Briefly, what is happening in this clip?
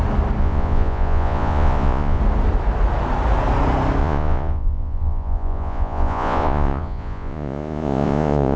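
Audi S7 Sportback's twin-turbo V8 accelerating and passing by several times, its note rising through the gears and falling away as the car goes past.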